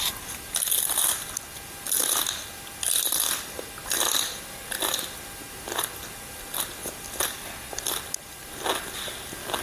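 Close-up crunchy chewing of spicy green papaya salad and raw vegetables: crisp crunches about once a second, loudest in the first half, then lighter chews.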